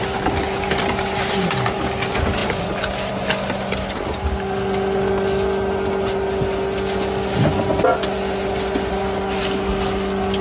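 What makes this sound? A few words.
aircraft hum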